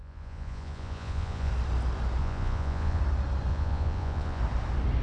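Motorcycle engines idling and road traffic passing, a steady low rumble that builds up over about two seconds after a sudden drop near the start. A click comes near the end.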